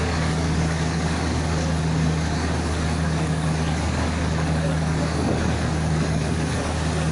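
A steady low mechanical hum, with a higher tone that drops out and returns every second or two, under a constant noisy haze.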